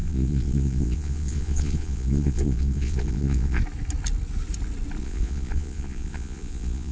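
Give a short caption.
Mountain bike rolling along a dirt singletrack: a steady low rumble of wind buffeting the microphone and tyres on the trail, with scattered clicks and rattles from the bike over bumps.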